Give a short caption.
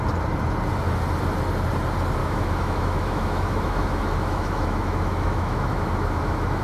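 Steady low rumble of a vehicle driving at speed on a highway: engine and tyre road noise.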